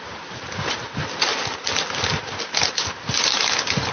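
Handling noise: irregular light clicks and rustles from objects being moved by hand, sparse at first and busier in the last second or so.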